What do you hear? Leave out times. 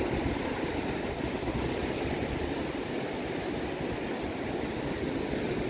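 Ocean surf washing onto a sandy beach as a steady, unbroken rush, with wind buffeting the microphone.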